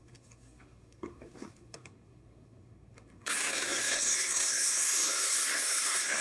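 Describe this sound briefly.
A few light handling clicks.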